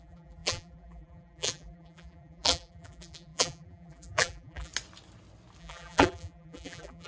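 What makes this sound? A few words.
slime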